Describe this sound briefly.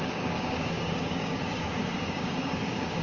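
Tracked rice combine harvester running steadily under load as it cuts and threshes rice.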